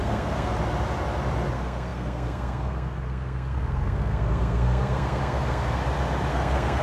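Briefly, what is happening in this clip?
Diesel engine of a JCB 3DX backhoe loader running under load as it pushes soil, its note rising and falling with engine speed and dropping briefly a few times.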